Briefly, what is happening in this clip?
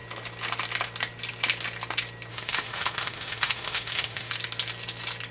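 Small clear plastic parts bag crinkling as it is handled and opened.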